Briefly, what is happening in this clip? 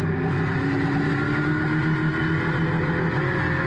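Stock-car race engine heard from inside the cockpit at full race pace, its pitch climbing as it accelerates down each straight and dropping back as the driver lifts for the turns, over and over, lap after lap.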